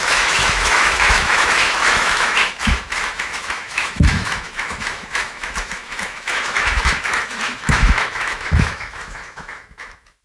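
Congregation applauding, loudest in the first few seconds and thinning out toward the end. A few dull thumps of handheld microphones being handled and set in their stands cut through it, the loudest about four seconds in.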